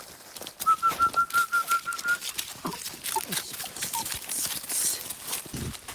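Hound puppies and the person filming moving over dry leaf litter and twigs, with scattered crunches and scuffs. About half a second in comes a quick run of about nine short, even, high-pitched pips.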